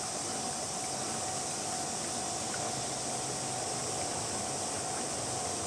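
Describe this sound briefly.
Steady outdoor ambience.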